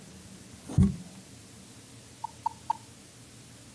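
A single loud, low thump about a second in, then three short high beeps about a quarter second apart near three seconds in.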